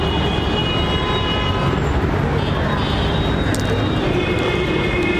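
Steady outdoor traffic noise: a continuous low rumble with no break.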